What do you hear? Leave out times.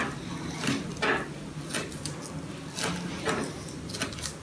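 Kitchen knife working on a fish.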